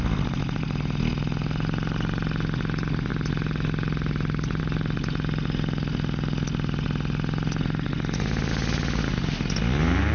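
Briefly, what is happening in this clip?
Paramotor engine running steadily at a constant throttle, loud and close.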